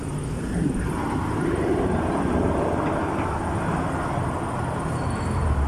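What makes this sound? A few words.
traffic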